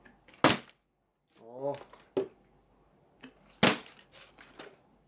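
A plastic water bottle, partly filled with water, flipped and landing on a hard floor: two sharp smacks about three seconds apart, with a few lighter knocks near the end.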